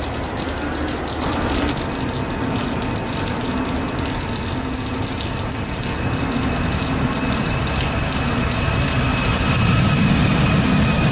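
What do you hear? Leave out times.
Steady hiss of heavy rain, with an Airbus A320 airliner's jet engines running on a wet runway.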